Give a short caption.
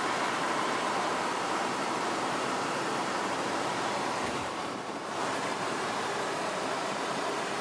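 Steady wind and road noise inside the cabin of a moving classic car.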